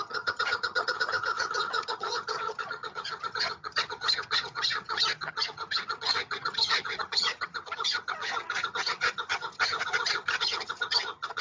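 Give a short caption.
Several caged chukar partridges calling together: a fast, continuous run of chucking notes from more than one bird.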